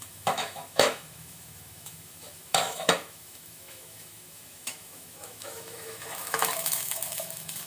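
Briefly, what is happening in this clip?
Grated potato and egg pancake frying in oil in a nonstick pan: a faint sizzle with scattered spatula scrapes and taps.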